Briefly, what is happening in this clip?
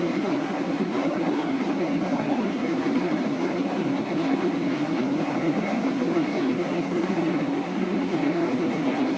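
Steady cabin noise of a Boeing 767-300 airliner in flight, heard from a window seat by the wing: the even drone of its turbofan engines and the rush of air over the fuselage.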